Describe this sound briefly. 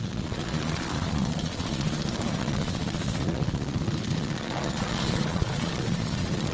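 Mil Mi-172 helicopter running on the ground with its rotors turning: a steady, dense beat from the main rotor under a thin high turbine whine that edges slightly higher.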